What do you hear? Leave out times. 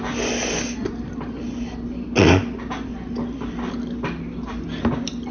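A child eating.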